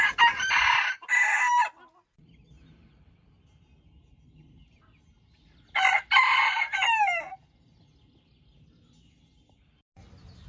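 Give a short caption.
Roosters crowing.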